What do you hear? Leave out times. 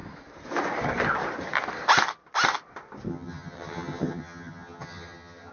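Rustling of handled gear.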